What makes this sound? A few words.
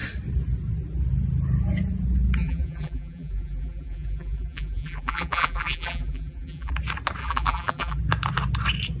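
slime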